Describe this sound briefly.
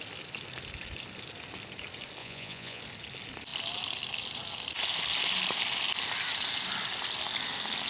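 Masala-coated fish frying in hot oil in a flat iron pan.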